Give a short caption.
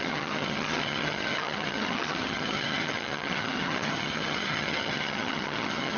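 Empty flat freight wagons rolling past on the rails, their wheels clattering over the rail joints with a steady high ringing squeal.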